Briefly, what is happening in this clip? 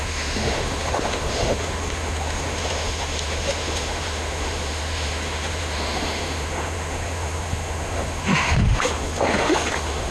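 Shallow creek rushing steadily over riffles, with small scattered ticks.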